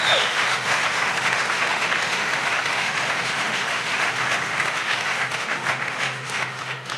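Audience applauding, dying away just before the end.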